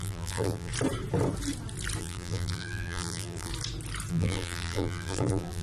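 Spatula stirring and mashing chopped boiled egg with mayonnaise and cream cheese in a glass bowl: faint, irregular squishing with scattered scrapes and taps against the glass.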